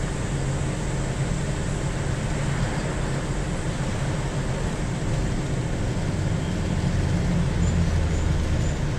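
City bus driving, heard from inside the cabin: a steady low drone of the drivetrain and road noise that grows a little louder about six and a half seconds in. Near the end a faint quick ticking, about two a second, comes in as the bus nears a turn, like a turn-signal relay.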